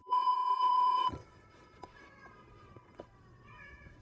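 A loud, steady high-pitched beep about a second long, a censor bleep laid over the sound track, followed by faint slowly falling tones and a few light clicks.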